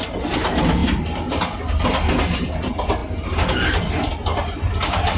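Narrow-gauge diesel locomotive on the move: a continuous low engine rumble under irregular knocking and rattling from the wheels on the rails and the loose coupler gear.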